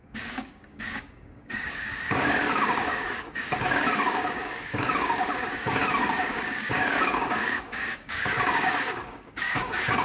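Electric airless paint sprayer's pump kicking in about one and a half seconds in and running in an even rhythm of strokes, each one a falling whine, a little more than once a second. It is pushing fluid out through the hose and gun into a bucket until paint reaches the tip after priming.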